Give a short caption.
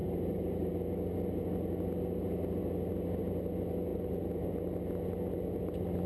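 Hughes 269 light piston helicopter in flight: the engine and rotor drone steadily with no change in pitch.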